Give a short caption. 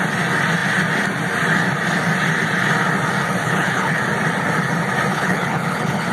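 Small corded electric blower running steadily, forcing air into a freshly lit kindling fire to get it going.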